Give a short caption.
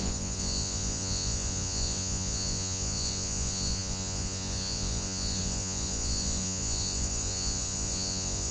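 Insects chirping.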